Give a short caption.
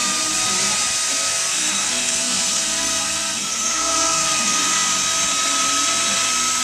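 Arbortech angle grinder with a carving attachment running steadily with a high whine, dipping briefly a few times as it works the wood.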